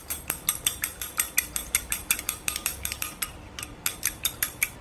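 Eggs being beaten in a glass bowl, the utensil clicking against the glass at about five strokes a second, with a short pause about three and a half seconds in and stopping near the end.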